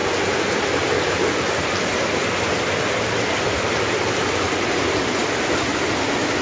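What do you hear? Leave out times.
Heavy rain falling onto rainwater that is running over paved ground, with the runoff rushing along. It makes a steady, even hiss of water throughout.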